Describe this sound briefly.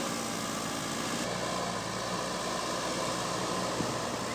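JCB 3DX backhoe loader's diesel engine running steadily while its front loader bucket pushes and levels heaped soil, its pitch wavering a little as the load changes.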